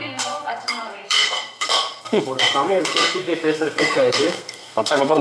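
A spoon clinking and scraping against a pressure cooker pot as spices are stirred in hot oil, in irregular sharp knocks. A voice is heard over it in the second half.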